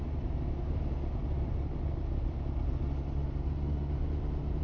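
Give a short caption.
Yamaha YZF1000R Thunderace inline-four motorcycle engine running at road speed under a steady rush of wind noise, its engine note drifting slowly up and down.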